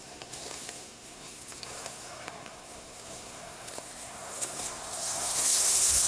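Footsteps rustling and crackling through dry grass and brush, faint at first and growing louder from about four and a half seconds in.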